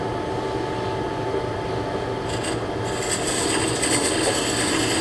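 Wood lathe running with a steady hum while a beading tool cuts beads into the spinning wooden bowl, scraping off shavings. The cutting hiss gets louder about two and a half seconds in.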